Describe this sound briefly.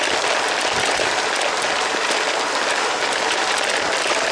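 Wind and rolling noise from riding a bicycle, with frequent small clicks and rattles. Underneath, a call to prayer (ezan) from a mosque loudspeaker carries faintly as a drawn-out tone.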